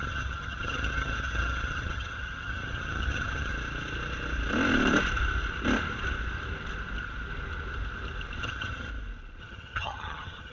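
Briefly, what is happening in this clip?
A camera drone's propellers whining at a steady pitch throughout, over low wind rumble.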